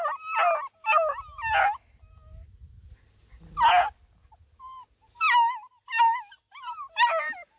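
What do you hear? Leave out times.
Black and Tan Coonhound puppies yelping and whining.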